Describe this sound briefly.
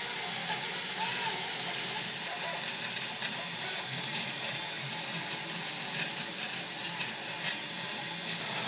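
FDM 3D printer running a print: stepper motors whir and whine in tones that change as the head moves.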